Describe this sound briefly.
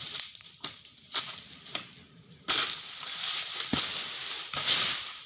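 Oil palm fronds rustling and scraping in repeated rushes, with a few sharp cracks, as an egrek pole sickle works in the palm crown.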